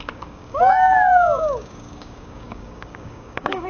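A girl's high-pitched squeal, one call of about a second that rises and then falls in pitch, starting about a second in, over scattered light clicks and taps. Another short burst of voice comes near the end.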